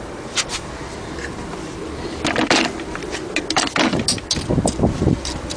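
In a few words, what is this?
sewing machine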